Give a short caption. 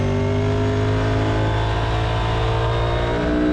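Ducati superbike's 90-degree V-twin engine heard on board, pulling up through the revs and dropping in pitch at each of several gear changes as the bike laps the circuit, with wind rush over the bike.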